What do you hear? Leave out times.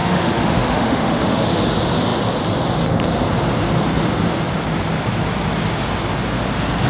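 Road traffic at a busy roundabout: cars and a lorry passing, with a steady wash of engine and tyre noise. A low engine hum swells and rises a few times as vehicles go by.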